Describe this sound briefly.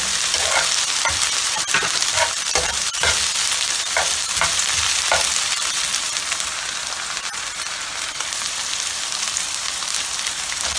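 Sliced red onions sizzling in a nonstick frying pan while a spatula stirs them, with many light clicks and scrapes against the pan. The stirring pauses briefly.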